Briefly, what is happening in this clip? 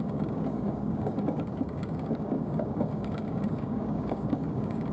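Cabin noise of a Class 117 diesel multiple unit on the move: the steady drone of its underfloor diesel engines mixed with the rumble of wheels on the rails.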